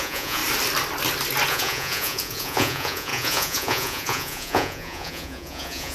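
Water splashing and sloshing in a plastic tub as hands burst and push around water balloons, with two short, sharp snaps about three and five seconds in.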